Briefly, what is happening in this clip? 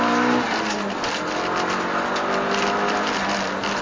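Toyota Starlet EP82's four-cylinder engine, heard from inside the cabin, driven hard on a hillclimb. Its pitch climbs under acceleration and drops back again and again as the driver lifts and shifts for the corners.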